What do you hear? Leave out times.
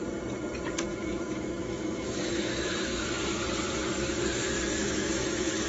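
Electric pottery wheel running steadily with a low hum while wet hands press and slide over the spinning lump of clay, a continuous wet, watery swishing of slurry as the clay is centered.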